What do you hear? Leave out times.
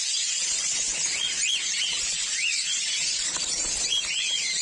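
A flock of cockatiels calling in an aviary: many short rising-and-falling chirps.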